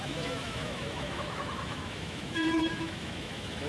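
Splash-pad fountain jets spraying and splashing steadily, with a short, single horn toot of steady pitch about two and a half seconds in.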